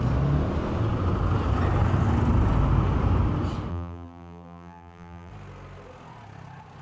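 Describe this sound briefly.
Street traffic.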